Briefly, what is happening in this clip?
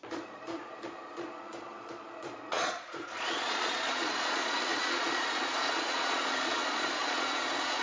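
DeLonghi Magnifica ESAM 4500 bean-to-cup espresso machine in its cappuccino cycle. It clicks and pulses.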